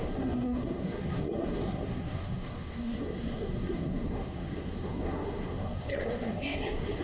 at the theatre exposition hall
Niaśviž, Belarus